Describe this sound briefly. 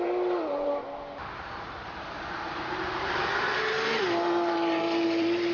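Porsche 991 GT3 RS's naturally aspirated 4.0-litre flat-six accelerating hard past the roadside, its pitch climbing high and dropping at each quick PDK upshift, over several passes. Past the two-thirds mark it is heard from inside the cabin, still pulling hard through the gears.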